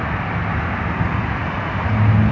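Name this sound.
engine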